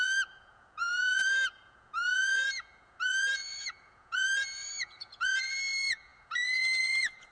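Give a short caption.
Bald eagle calling.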